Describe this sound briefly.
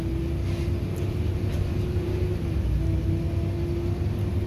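Volvo B7RLE bus heard from inside: a low diesel rumble under a loud, steady cooling-fan whine.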